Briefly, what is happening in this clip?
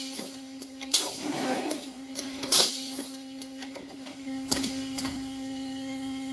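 Brick force ladder mesh welding machine running.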